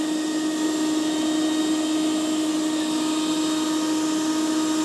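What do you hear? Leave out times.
Electric mixer grinder's motor running steadily at full speed with a strong steady whine, dry-grinding peeled garlic cloves into paste without water.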